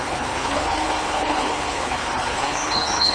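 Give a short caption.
Small electric gear motor whining as it spins a miniature post-hole auger into sand. Its pitch sags and recovers again and again as the auger loads.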